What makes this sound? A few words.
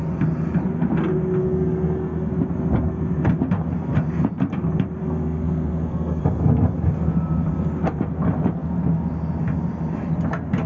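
excavator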